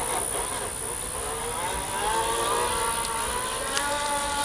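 Electric hub motors of a two-wheel self-balancing scooter whining while it is ridden. The pitch glides up and down as the scooter speeds up and slows, over a low rumble.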